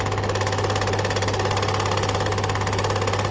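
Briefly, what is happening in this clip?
Home-movie film projector running: a steady mechanical whir over a strong low hum, unchanging throughout.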